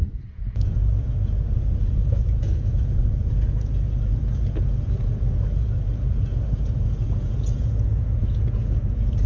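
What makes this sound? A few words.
engine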